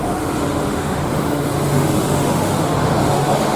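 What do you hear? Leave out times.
Airbus A320 jet engines at takeoff power, a steady roar through the takeoff roll.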